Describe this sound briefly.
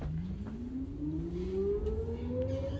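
Tokyu 8500 series electric train pulling away from a station, heard from inside the car.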